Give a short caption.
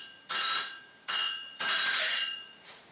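Six ringing hammer blows on a forge-welded steel bar set upright in an anvil, bending it cold to test whether the weld holds.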